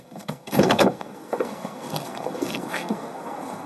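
A car door opening and shutting as someone climbs out, with the loudest clatter about a second in. A steady outdoor background noise follows, with a few small knocks.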